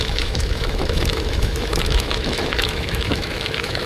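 Wind rumbling and hissing on the DJI Osmo Action 4's built-in microphone during a bike ride, with no external microphone fitted, and a scatter of small crackles and ticks through it.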